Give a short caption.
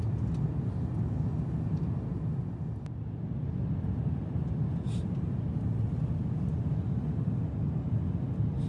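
Steady in-flight cabin noise of an Airbus A350-900 airliner heard from a seat beside the wing: a low, even rumble of airflow and its Rolls-Royce Trent XWB engines.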